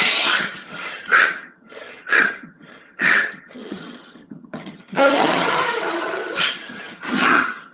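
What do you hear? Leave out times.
A man breathing hard from the strain of TRX strap pull-ups: short, sharp breaths with several long, forceful hissing exhalations between them.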